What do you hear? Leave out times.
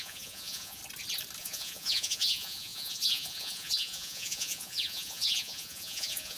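A flock of house sparrows chirping.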